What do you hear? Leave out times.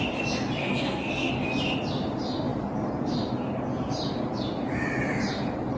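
Birds chirping.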